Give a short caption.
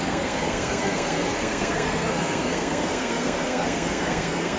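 Sea surf washing onto a sandy beach: a steady, even rush of breaking waves.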